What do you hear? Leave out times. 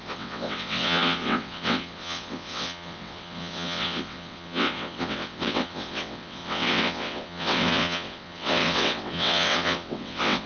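Shredded cabbage being stuffed into a clear jar and pressed down by hand.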